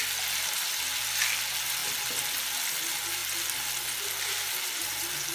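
Shallots cooking in tamarind water and oil in a kadai, giving a steady sizzling hiss with a few faint pops as the theeyal gravy simmers.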